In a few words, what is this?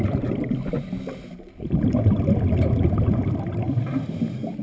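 regulator bubbles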